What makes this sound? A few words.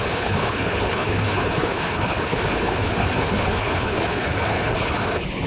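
stream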